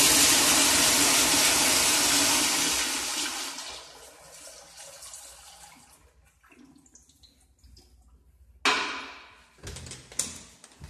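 Commercial toilet's sensor-operated flush valve flushing: a loud rush of water that dies down about three and a half seconds in. A sharp knock comes near eight and a half seconds in, followed by a few smaller knocks.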